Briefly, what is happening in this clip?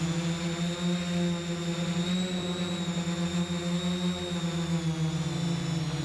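3DR X8 coaxial octocopter's electric motors and propellers humming steadily, heard from its onboard camera, with a high motor whine over the drone hum. The pitch dips and recovers several times as the throttle changes.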